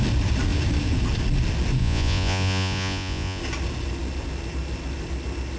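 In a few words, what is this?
locomotive engine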